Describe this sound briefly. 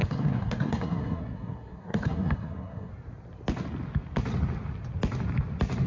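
Aerial fireworks display.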